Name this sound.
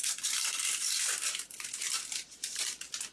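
card pack wrapper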